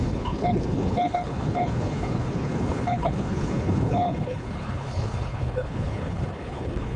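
Wind buffeting the microphone over beach surf, with a metal detector giving a string of short beeps, most of them in the first few seconds, as it is swept over a buried target.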